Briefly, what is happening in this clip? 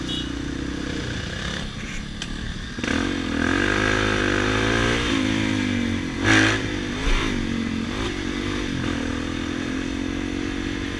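Motorcycle engine heard from the rider's seat, revving up and easing off as the bike rides along, its pitch rising and falling in two spells with a quieter stretch mid-way.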